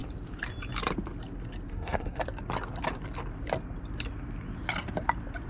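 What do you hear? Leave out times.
Great Pyrenees dog crunching and lapping at ice cubes in a bowl of ice water: irregular sharp clicks and crunches with wet sloshing, over a steady low hum.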